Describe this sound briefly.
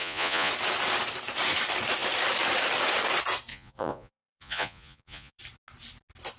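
Brown kraft paper rustling and crinkling as it is handled and wrapped as masking.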